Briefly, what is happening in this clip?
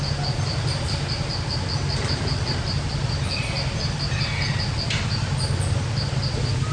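An insect, cricket or cicada type, trilling steadily in an even, rapidly pulsing high tone over a low steady hum, with a few faint short bird chirps.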